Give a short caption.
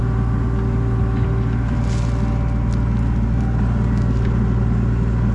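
Excavator's diesel engine running steadily under load, with scattered cracking and crunching as the bucket digs through the ground.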